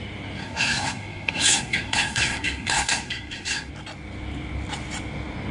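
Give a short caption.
Metal spoon scraping and clinking against the inside of a metal saucepan as the last of the chocolate glaze is scraped out over a cake. There are a few scattered scrapes early on.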